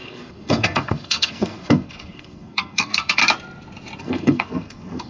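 Sharp clicks and clinks of a screwdriver and metal hardware at the inverter's battery-cable terminals, in quick clusters, then a few duller knocks near the end.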